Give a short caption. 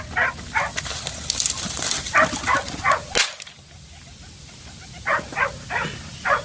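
Pointing dog whimpering while holding point, in short high whines that come in irregular clusters.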